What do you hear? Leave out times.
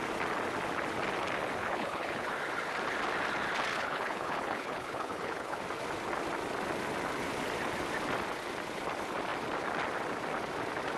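Racing kart at speed: a steady rushing noise of wind and the running kart, with the sound swelling now and then.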